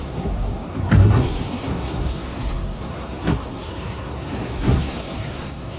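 Water spraying steadily from a handheld grooming-tub sprayer onto a wet dog's coat in a stainless-steel tub. A loud thump comes about half a second in, and two lighter knocks follow later.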